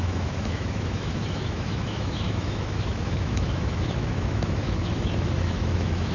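Outdoor background: a steady low hum with a few faint, short high chirps scattered through.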